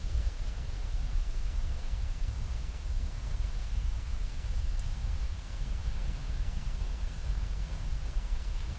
Berlin, Buch, Mittelbruch / Torfstich - wetland, nature reserve
01:00 Berlin, Buch, Mittelbruch / Torfstich 1